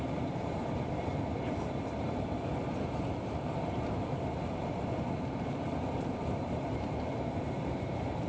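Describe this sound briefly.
Steady cabin noise inside a Bombardier CRJ900 regional jet on approach to land: the even rush of air over the fuselage mixed with the hum of its rear-mounted turbofan engines, a few faint steady tones held through it.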